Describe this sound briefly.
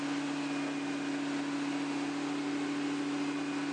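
Water well drilling rig's machinery running steadily under load while drilling, a constant engine drone holding one pitch throughout.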